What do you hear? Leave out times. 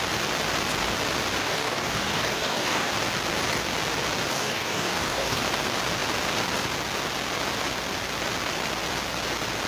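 A steady, even rushing hiss throughout, with a few faint clicks.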